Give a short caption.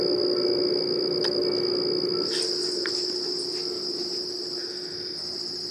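Crickets chirring in a steady, high, unbroken trill, with a faint low steady hum beneath and a few soft ticks.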